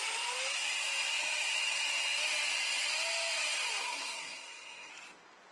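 Electric scooter motor driving the rear wheel through its chain and pressure sprocket: a loud whirring run whose pitch rises and falls a little, winding down about four seconds in and cutting off about a second later. It is a test run to check the freshly aligned pressure sprocket.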